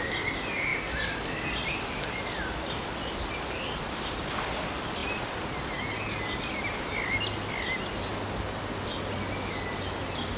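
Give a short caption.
Outdoor ambience: small birds chirping and twittering over a steady background hiss.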